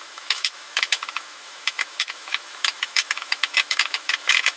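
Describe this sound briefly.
Silicone spatula stirring stiff cookie dough in a glass bowl, with many quick, irregular clicks and taps of the spatula against the glass.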